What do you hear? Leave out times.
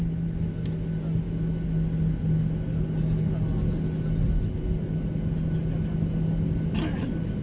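Inside the cabin of a Boeing 737-700 taxiing after landing: steady drone of the CFM56 engines at taxi idle, with a constant low hum and rumble.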